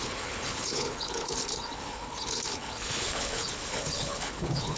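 Hands fitting a nylon link belt onto the lathe's pulleys: rustling with scattered light clicks, and a sharper knock just before the end.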